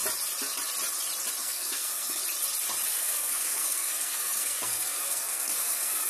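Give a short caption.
Onion paste and ginger-garlic paste sizzling steadily in hot oil in a pressure-cooker pot, being fried until the oil separates. A steel ladle stirs and scrapes through the paste now and then, with faint clicks against the pot.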